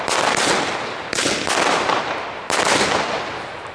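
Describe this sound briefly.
GBV Weco Red Star 2 consumer firework battery (cake) firing its shots one after another as sharp reports that each fade away.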